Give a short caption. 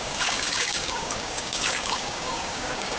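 Shallow water splashing and dripping in short, irregular bursts as hands and a plastic bucket are worked through it.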